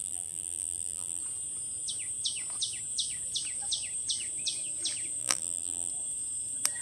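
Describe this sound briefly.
Forest insect chorus.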